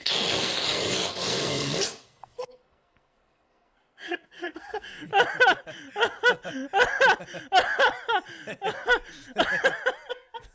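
A long, loud, hissy fart that cuts off about two seconds in. After a short silence, two men laugh hard in repeated giggling bursts for the rest of the time.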